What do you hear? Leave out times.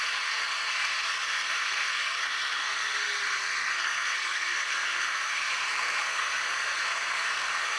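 Gas forge burner running with a steady, loud hiss while it heats a steel knife blade to a glow.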